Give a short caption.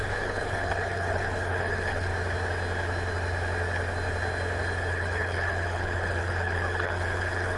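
Diamond DA40's four-cylinder piston engine and propeller running steadily at takeoff power during the takeoff roll, heard inside the cabin as an even, low drone.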